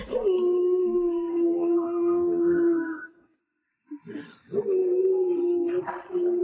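A woman wailing after being slapped, in two long, loud, held cries. The first begins with a sharp rise in pitch and is held for about three seconds; after a brief pause a second cry is held almost as long.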